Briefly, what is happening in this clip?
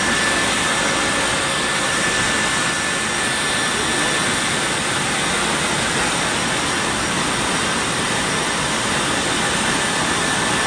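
Steady jet engine noise of a C-17 Globemaster III's four turbofans heard inside the cargo hold: an even, loud hiss with a few faint steady whines on top.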